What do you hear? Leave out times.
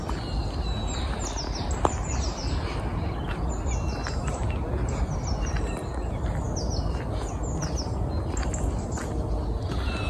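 Small songbirds calling in winter woodland.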